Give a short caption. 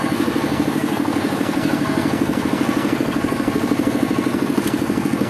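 Hydraulic log splitter's power unit running steadily with a fast, even beat as its wedge is driven through logs, with a few faint cracks of wood splitting now and then.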